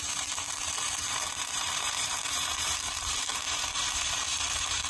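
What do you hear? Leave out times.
Stick-welding arc from a 5/32-inch 7014 electrode, crackling steadily as a bead is run.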